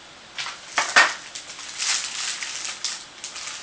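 Clear plastic packaging bag crinkling and rustling as it is handled, in irregular bursts, the loudest about a second in.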